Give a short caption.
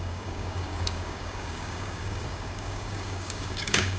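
Wire cutters working on the laptop charger cable's wires, giving a few small sharp clicks.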